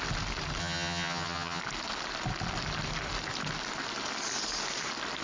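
Shrimp masala broth boiling in a pan on the stove: a steady bubbling hiss with scattered small pops.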